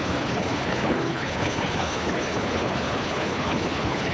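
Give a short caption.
Komatsu PC228 hydraulic excavator working in broken rock: a steady, loud diesel engine and machinery rumble mixed with the clatter and scrape of rocks under the bucket, with a few sharper knocks.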